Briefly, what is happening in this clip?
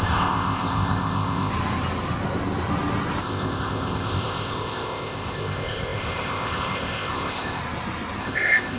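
Heavy earthmoving machinery's diesel engine running steadily.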